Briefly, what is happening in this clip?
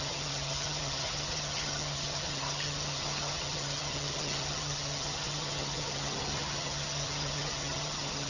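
Olive oil sizzling steadily around potato sticks deep-frying, with faint scattered crackles. The potatoes are nearly cooked and the heat has been turned up to crisp them. A steady low hum runs underneath.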